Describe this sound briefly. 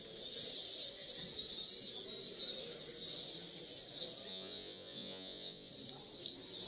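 Loud, steady high-pitched hiss, with faint, indistinct sound lower down.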